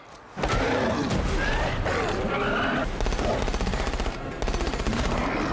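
Automatic rifle fire in rapid, loud bursts, starting about two-thirds of a second in after a short hush, with yelling voices over the first bursts. This is a film soundtrack.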